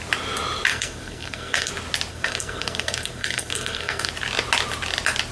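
Irregular crinkling and sharp clicks of a new cosmetic's packaging being worked open by hand; the packaging is hard to get into.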